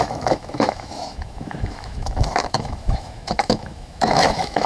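A hammer knocking ice off an AR-15 rifle: a string of sharp knocks and cracks of breaking ice at an uneven pace, thickest about four seconds in. The audio is played back sped up.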